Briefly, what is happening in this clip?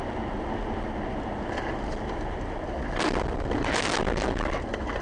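Car running on a snow-covered highway, a steady road and wind noise heard from inside the cabin.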